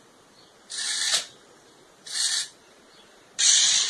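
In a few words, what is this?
toy tank motor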